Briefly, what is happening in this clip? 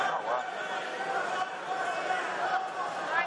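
Hubbub of an arena crowd: many overlapping voices of spectators and coaches talking and calling out in a large hall.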